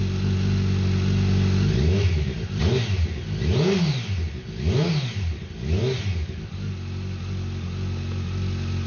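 Honda CBR1100XX Super Blackbird's inline-four idling, then revved in about five quick throttle blips in the middle and once more near the end, each rising and falling back to idle. It breathes through Scorpion carbon slip-on cans with the baffles removed.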